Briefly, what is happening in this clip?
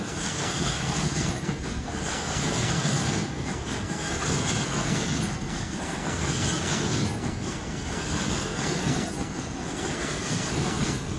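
Container flat wagons of a freight train rolling past at speed: a steady rumble of wheels on rails with a regular clickety-clack as the wheelsets run over rail joints.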